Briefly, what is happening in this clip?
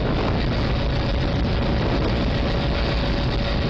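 Diesel locomotive running along the track, heard from its outside walkway: steady engine and rolling noise with heavy wind buffeting on the microphone.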